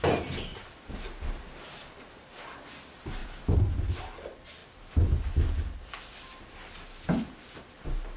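Scattered knocks, thumps and a clink or two as things are handled and dropped on the floor. A sharp clink comes just after the start, and the heaviest thumps come about three and a half and four and a half to five and a half seconds in.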